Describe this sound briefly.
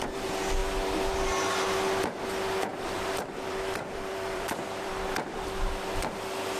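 Heavy meat cleaver chopping roast pork on a thick round wooden chopping block.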